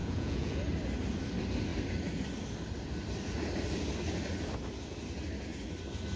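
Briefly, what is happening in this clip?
Freight train's tank cars and covered hoppers rolling past close by: a steady loud rumble and clatter of steel wheels on the rails.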